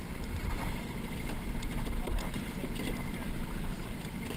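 Gear clattering aboard a small fishing boat over a steady deep rumble, with one sharp knock a little over two seconds in.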